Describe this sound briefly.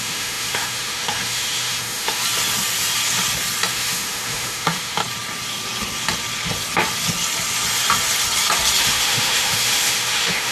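Diced bell peppers sizzling in hot oil in a small saucepan as they are tipped in and stirred with a wooden spoon, which knocks against the pan in sharp, irregular clicks.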